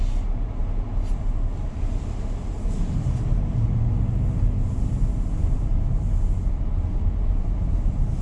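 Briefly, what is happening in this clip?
A car being driven, with a steady low road rumble throughout. The engine's hum rises and falls several times as the car speeds up and slows, and short hissing noises come and go.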